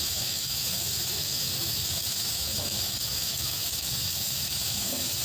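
River prawns frying in hot mustard oil in a pot, a steady sizzle.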